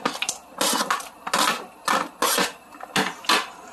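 A metal spoon clattering and scraping against a plastic tray and the rim of a stainless steel pot as diced Korean zucchini is pushed into the stock, about eight sharp clicks and clatters at irregular intervals.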